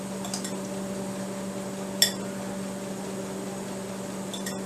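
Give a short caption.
Scattered light clinks of kitchen utensils against a glass bowl and dishes while chicken wings are basted with sauce, about eight in all.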